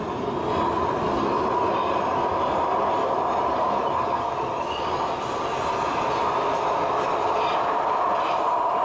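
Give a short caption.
Rotterdam metro train running at speed, heard from inside the passenger car.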